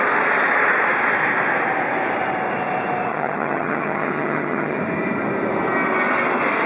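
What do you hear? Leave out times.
Boeing 737-700 Business Jet's CFM56-7 turbofans at takeoff power during the takeoff roll.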